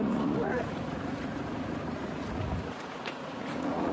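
Steady outdoor background noise with a short voice in the first second and a single click a little after three seconds in.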